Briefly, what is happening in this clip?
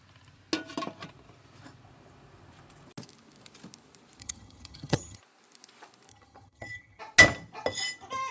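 Cleaver chopping on a wooden cutting board, mincing garlic and cutting ginger.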